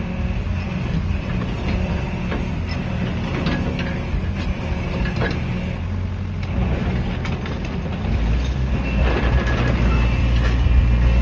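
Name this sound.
excavator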